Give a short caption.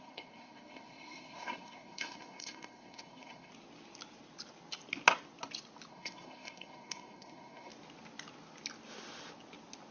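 Chewing and biting into crispy fried salted egg chicken wings: many short crunches and clicks at irregular intervals.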